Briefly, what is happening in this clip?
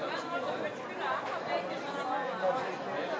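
Crowd chatter of many shoppers and vendors talking at once in a busy market hall, with no single voice standing out.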